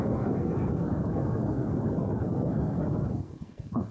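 Steady low-pitched background noise with no clear tone or rhythm, which stops about three seconds in.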